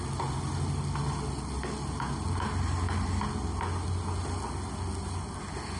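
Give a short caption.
Spatula stirring soft boiled-potato and pea samosa filling in a non-stick frying pan.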